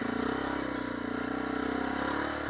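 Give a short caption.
ATV engine running and revving in surges as the quad drives through mud.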